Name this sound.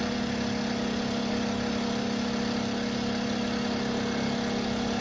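motorcycle engine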